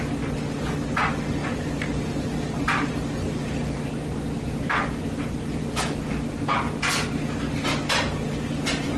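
Light knocks and clicks of household things being handled and set down, about ten of them at irregular intervals, over a steady low hum.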